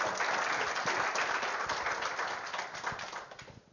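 Audience applauding, a dense patter of many hands clapping that dies away about three and a half seconds in.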